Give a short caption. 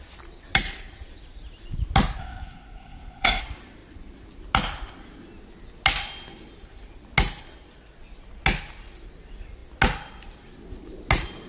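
Axe chopping into the trunk of a large standing pine tree, cutting the felling notch.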